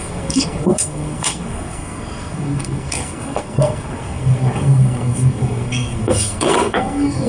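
Scattered metallic clicks and light knocks of a hand tool and loose parts being worked inside the open case of a manual transmission, with two sharper knocks a little after six seconds.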